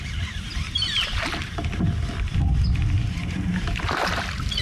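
Kayak handling sounds while a fish is being played on a baitcasting rod: low knocks and rumble from the hull, and a brief splash-like burst about four seconds in. Short bird chirps about a second in and again near the end.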